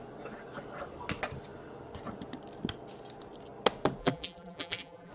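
Hockey trading cards being handled and flipped through by hand: a run of light, irregular clicks and taps, thickest and loudest about four seconds in.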